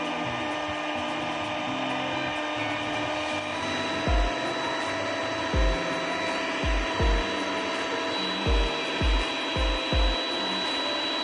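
Philips electric mixer running steadily, its beaters whipping eggs and sugar into a sponge cake batter: a steady motor whine whose pitch shifts slightly about three and a half seconds in, with irregular low thumps.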